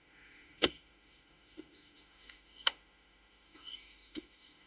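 A hoe chopping into dry field soil: four sharp strikes at uneven intervals, the first and loudest about a second in. Faint bird chirps sound between them.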